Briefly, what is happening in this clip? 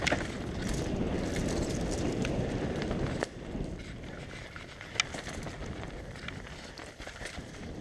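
Wind rushing over a helmet-mounted camera microphone as a mountain bike descends a dirt trail at speed, with tyres rolling over the dirt and frequent clicks and rattles from the bike over bumps and roots.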